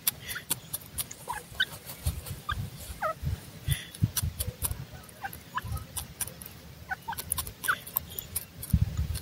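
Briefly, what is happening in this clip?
Grey francolin dust-bathing in dry, loose soil: soft scratching, ticking and shuffling of sand and feathers.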